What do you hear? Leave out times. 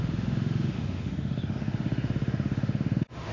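Motorcycle and scooter engines running at low speed close by, a steady low pulsing, with faint crowd voices behind.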